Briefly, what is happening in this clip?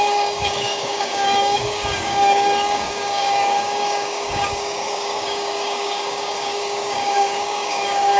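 Power tool running with a steady whine while cutting out a recess in a chipboard saw-table top, getting louder now and then as it bites into the board.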